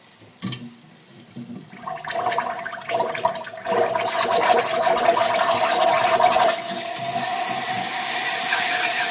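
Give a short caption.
Air duster can held upside down, spraying a jet of liquid propellant into a glass.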